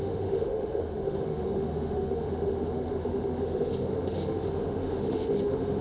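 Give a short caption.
Motorcycle engine running at a steady pace under steady wind and road noise.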